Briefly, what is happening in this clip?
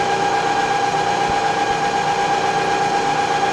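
Moore jig borer's spindle and drive running steadily at about 355 rpm: an even machine hum with one strong, level tone.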